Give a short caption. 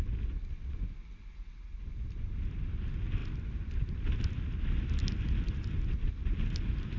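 Wind rumbling over the microphone of a camera mounted on the outside of a moving vehicle, mixed with vehicle and tyre noise on a wet trail.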